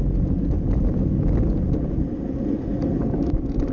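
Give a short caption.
Wind rushing over a handlebar-mounted camera on a racing road bike, with a steady low rumble from the tyres running over brick paving at speed and faint scattered clicks.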